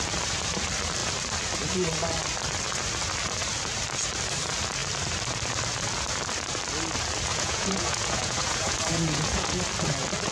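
Steady rain, with many separate drops clicking through it.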